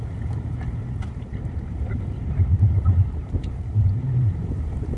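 Wind buffeting the microphone, making an uneven low rumble.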